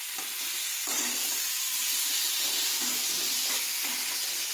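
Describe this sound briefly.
Tomato wedges sizzling in hot oil in a steel kadai, with a metal spatula now and then scraping and knocking against the pan as they are stirred.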